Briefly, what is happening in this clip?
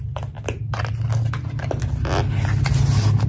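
Small paperboard box being handled and pried open by hand: scraping, rustling and sharp clicks of the cardboard flap.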